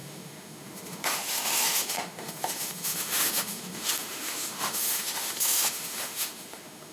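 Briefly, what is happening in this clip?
Pages and card tags of a handmade paper journal being turned and handled: irregular rustling and crinkling of paper, with sharp flicks and taps now and then as pages and tags are flipped.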